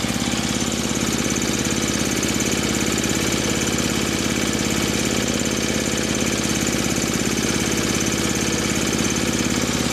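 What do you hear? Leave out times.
Small single-cylinder engine of an MTD Yard Machines snowblower running steadily, a couple of minutes into a cold start.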